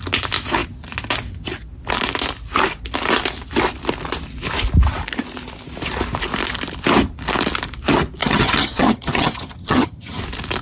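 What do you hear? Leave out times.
Hands squishing and stretching a soft, chewy white-glue clay slime, giving a dense, irregular run of sticky clicks and pops with a few brief pauses.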